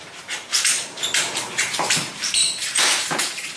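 Kitchen knife sawing and slicing through a block of polystyrene foam: a run of short, scraping strokes, about two a second, some of them squeaky.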